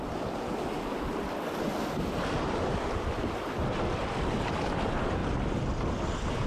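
River water rushing around a kayak, with wind buffeting the microphone; the low wind rumble grows stronger about halfway through.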